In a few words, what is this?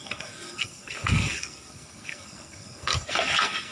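potting soil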